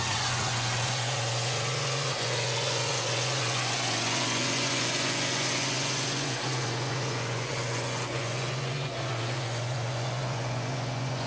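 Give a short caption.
Farm tractor's diesel engine running hard at steady revs as it drags a weight-transfer pulling sled, belching black smoke.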